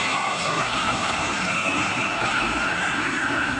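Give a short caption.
Warsaw metro trains' electric traction motors whining in a set of stacked tones, with rail and wheel noise.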